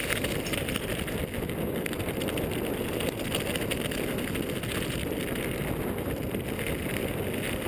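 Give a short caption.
Wind rushing over the camera microphone and mountain-bike tyres rumbling on a dirt trail during a fast descent: a loud, steady, low rush with no break.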